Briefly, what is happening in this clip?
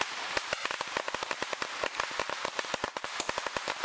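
A Standard Fireworks 1000-wala string of firecrackers going off.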